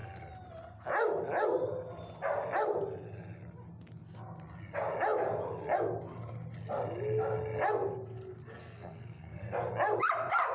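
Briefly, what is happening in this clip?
Dogs in a shelter kennel barking in repeated bursts, over a steady low hum.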